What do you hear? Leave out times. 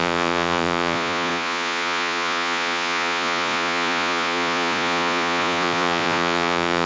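A steady, loud rushing noise, even throughout, with no hoofbeats or other distinct sounds standing out above it.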